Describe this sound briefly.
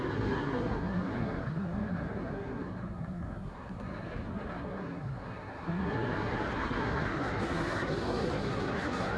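Onboard audio from a radio-controlled model airplane in flight: a steady rush of wind over the airframe and microphone, with a faint whine that rises and falls.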